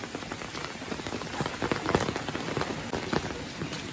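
Heavy rain falling steadily, with many separate drop hits standing out from the even hiss.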